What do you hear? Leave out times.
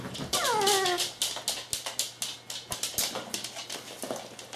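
Springer spaniel puppies whimpering and yelping as they play.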